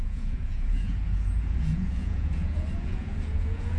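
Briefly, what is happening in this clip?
Inside an Ikarus 280.49 articulated bus pulling away.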